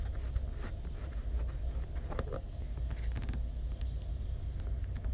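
Fingers handling an opened Samsung Galaxy S24's frame and vapor chamber: faint rubbing, scratching and small ticks, with a short rippling scrape about halfway through, over a low steady hum.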